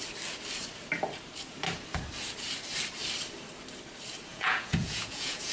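Wooden rolling pin rolling out a round of puri dough: a soft rubbing swish back and forth, with a few light wooden knocks as the pin touches down. The loudest knock comes about three quarters of the way through.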